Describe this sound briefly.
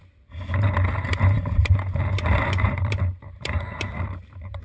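Loud rumbling buffeting on a GoPro camera mounted on a paintball marker as the player moves, coming in long stretches broken by several brief drops.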